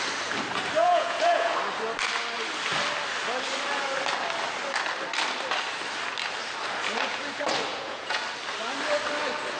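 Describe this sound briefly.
Ice hockey game in play: sharp clacks of sticks and puck on the ice and boards and skates scraping, under spectators' scattered shouts and chatter.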